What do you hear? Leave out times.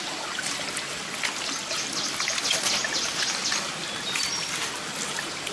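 Shallow stream trickling over rocks, with scattered knocks and wet slaps as flat stones and mud are set by hand.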